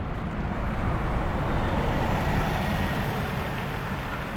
Sound effects > Vehicles
A bus passes by
bus, bus-stop, Passing